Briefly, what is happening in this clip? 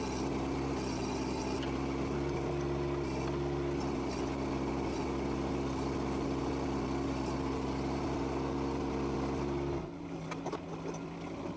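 NT18K mini excavator's diesel engine running steadily.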